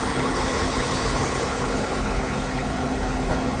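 Steady background noise of a running boiler, a constant hum with one unchanging low tone under an even hiss.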